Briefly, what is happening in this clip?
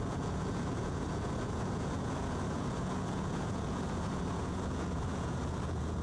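Single-engine light aircraft's engine and propeller running steadily in flight, a loud, even drone heard from inside the cockpit.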